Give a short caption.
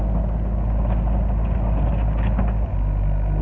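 Hyundai 60 mini excavator's diesel engine running steadily under hydraulic load as the boom and bucket work a demolition debris pile, its pitch shifting slightly a few times. A few faint knocks of debris are mixed in.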